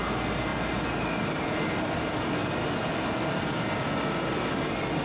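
DMU 70 eVolution five-axis machining centre running as its swivel table tilts back, a steady mechanical whoosh with faint whines from the drives. Near the end the hiss turns brighter.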